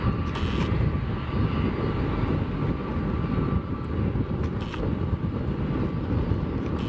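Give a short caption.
Airbus A330-200's twin Pratt & Whitney PW4000 turbofans running as the airliner rolls out after landing and slows to taxi speed.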